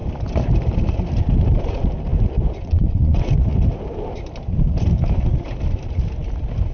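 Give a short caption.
Mountain bike ridden fast down a dirt trail, heard from a camera on the rider.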